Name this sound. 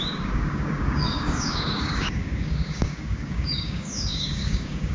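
bird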